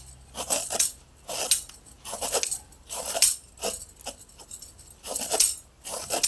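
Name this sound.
vegetable peeler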